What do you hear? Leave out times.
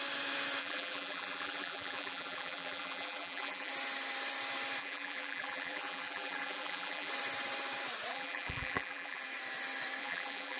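A few handling clicks.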